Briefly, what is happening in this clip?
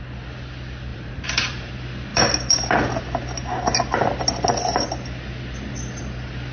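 Kitchenware being handled: glass, dishes and metal utensils clink and knock now and then.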